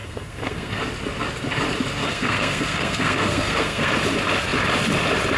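A horse cantering through a shallow water jump, its hooves splashing and throwing up water. The splashing grows louder as it comes closer.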